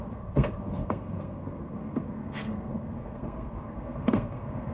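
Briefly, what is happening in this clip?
A few sharp clicks and knocks from a screwdriver and screws against the plastic deck of a Flymo hover mower as screws are undone.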